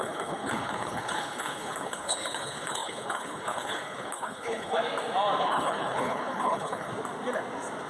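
A table tennis rally: the celluloid ball clicks sharply off paddles and table about twice a second, with voices echoing in the hall behind.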